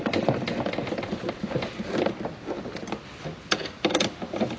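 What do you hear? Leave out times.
A hand-held Phillips screwdriver tightens small screws into the plastic bracket of a Morimoto XB LED headlight housing. The screws and the plastic give irregular small clicks and creaks, and the housing knocks as it is handled.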